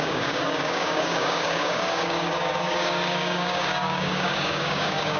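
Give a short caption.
Engines of several U-car dirt-track race cars running together on the oval, a steady drone with overlapping pitches that waver as the cars circle.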